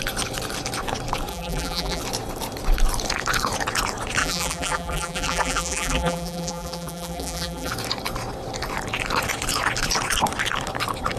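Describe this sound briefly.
Corgi chewing and biting raw meat: irregular wet chews and crunches, with sharp clicks coming in clusters, over a faint steady hum.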